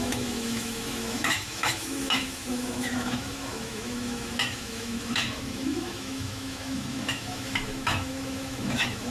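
Metal spoon stirring chicken, onion and tomato as they sauté in a stainless steel pan, with irregular clacks and scrapes of the spoon against the pan over a light sizzle of frying.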